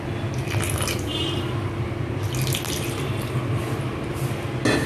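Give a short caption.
A hand mixing and squeezing flour with water in a stainless steel bowl: soft rustling and squishing, with a couple of light clinks against the steel, over a steady low hum.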